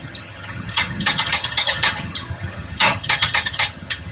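Light metallic clicks and ticks, single and in quick runs of several a second, from a hand tool working the rear brake caliper's bleeder screw while the brakes are bled.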